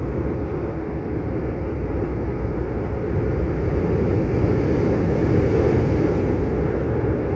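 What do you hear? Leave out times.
Steady wash of small waves on a rocky shore, mixed with wind rumble on the microphone.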